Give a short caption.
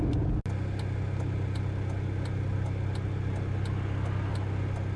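A car driving: a steady low engine and road drone with scattered small clicks. The sound changes abruptly a few times.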